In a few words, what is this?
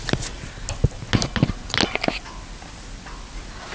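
clicks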